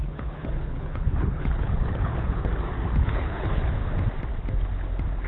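Small waves washing against shoreline rocks, with wind rumbling on the microphone: a steady, even noise.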